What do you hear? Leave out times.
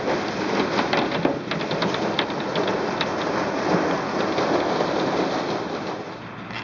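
Heavy hail falling, a dense hiss full of sharp clicks as hailstones strike hard surfaces.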